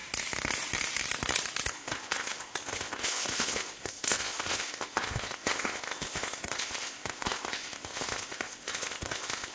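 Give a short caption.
A 'Gold House' ground fountain firework burning, spraying sparks with a dense, unbroken crackle of rapid tiny pops.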